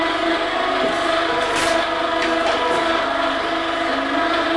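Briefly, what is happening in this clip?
Milling machine running steadily, a constant mechanical hum made of several steady pitches.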